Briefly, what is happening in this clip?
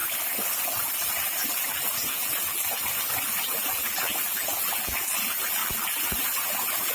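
Mini waterfall: a thick stream of water pouring steadily off a ledge into a shallow stone pool, a continuous splashing rush.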